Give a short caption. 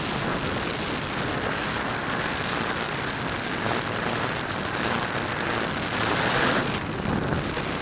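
Stiff headwind howling and buffeting on the microphone of a keychain camera strapped under a hexacopter's battery, over the steady drone of the S650 hexacopter's electric motors and propellers.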